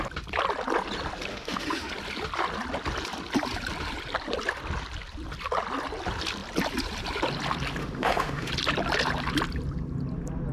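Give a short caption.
Kayak paddling: a double-bladed paddle dipping and splashing in lake water, stroke after stroke.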